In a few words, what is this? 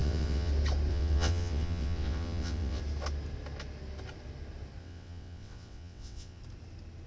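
pipe handling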